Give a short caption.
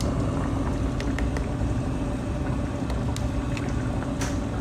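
Chicken in tomato sauce bubbling at a simmer in a pan on the stove, with a faint steady hum underneath. A few sharp clicks of a spoon against the yogurt tub.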